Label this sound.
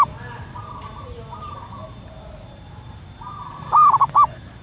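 zebra dove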